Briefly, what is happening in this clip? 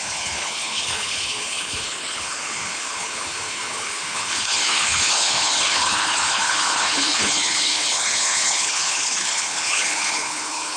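Handheld electric hair dryer blowing steadily while drying a dog's coat, its level rising and falling as it is moved about.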